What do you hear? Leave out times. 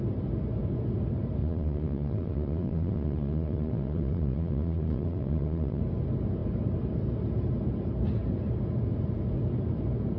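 Steady cabin roar of an Embraer E190 airliner in flight: airflow and its GE CF34 turbofan engines, an even low rush that does not change.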